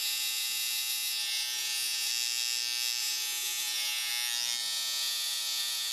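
Barber's electric hair-cutting tool running steadily as it is worked over the client's head, cutting hair close to the scalp during a skin fade.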